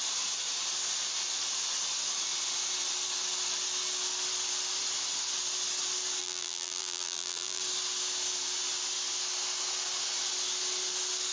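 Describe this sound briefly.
Corded handheld electric ULV cold fogger running steadily, its motor and blower making a constant high hiss as it sprays a disinfectant mist.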